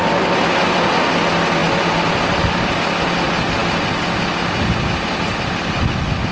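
Cummins 6.7-litre inline-six turbo diesel with a 67 mm turbocharger running on a chassis dyno, its rear wheel spinning on the rollers. The steady engine, tyre and roller noise eases off gradually.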